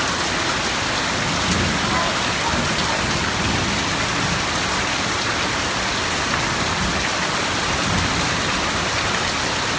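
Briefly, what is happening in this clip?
Steady rain falling on garden foliage, lawn and potted plants: an even hiss with a few sharper drop taps.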